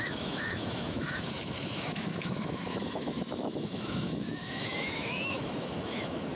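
Traxxas Slash RC truck's brushless motor whining, its pitch rising and falling as the throttle changes, over steady surf and wind noise.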